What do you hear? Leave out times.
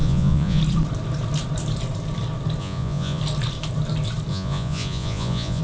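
Liquid splashing and dripping in a bowl as a rabbit is worked in a white-wine marinade, with scattered small wet clicks.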